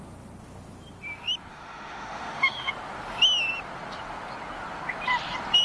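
Bald eagle calling: about five short, high-pitched thin calls, some bending in pitch, the loudest about three and a half seconds in, over a steady background rush.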